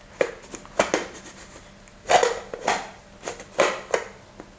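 Plastic lid of a pull-cord vegetable chopper being fitted and twisted shut onto its clear plastic bowl: about ten short, sharp clicks and knocks at irregular intervals.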